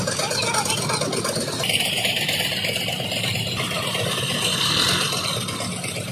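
Diesel engines running steadily: first a Dasmesh 912 combine harvester at work cutting paddy, then, after a sudden change about one and a half seconds in, a John Deere 5050 tractor pulling a loaded grain trolley.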